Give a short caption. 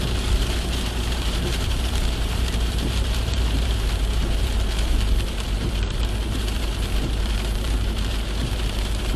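Steady low rumble of a car driving at about 40 km/h on a wet road, with the hiss of tyres on water, heard from inside the cabin.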